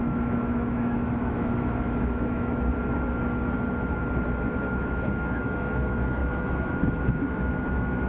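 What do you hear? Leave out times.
Running sound of a JR 205 series 600 subseries electric motor car, fitted with externally fan-cooled traction motors, at a steady speed.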